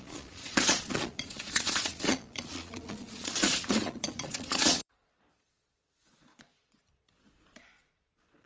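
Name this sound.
slime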